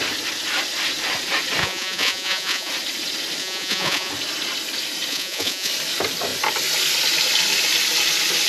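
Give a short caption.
Kitchen faucet running into a stainless steel sink and down the drain, a steady rush of water.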